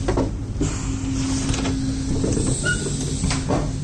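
Automatic sliding door between the cars of a Finnish Intercity double-decker train opening after its push button is pressed: a few clicks and the mechanism running, over the train's steady low hum and rumble.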